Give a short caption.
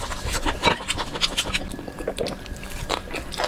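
Close-miked eating of spicy beef ribs: gnawing and tearing meat from the bone and chewing, a dense run of short clicks and mouth smacks.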